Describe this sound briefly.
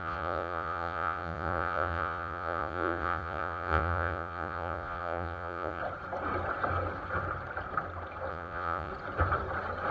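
Water rushing and splashing along the hull of a 470 sailing dinghy under sail, a steady hiss with an irregular low rumble underneath.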